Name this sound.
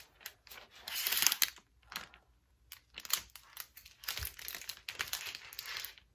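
packaging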